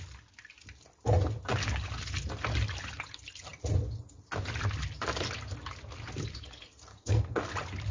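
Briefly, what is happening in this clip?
Hands splashing and scooping diced salted radish cubes out of a basin of rinse water, with irregular splashes and drips. The radish has just finished brining and is being rinsed and lifted out to drain.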